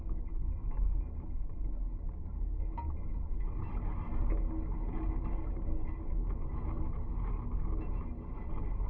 Kušnieriūnai, Lithuania, cemetery
small cemetery, fallen metallic cross, magnetic contact microphones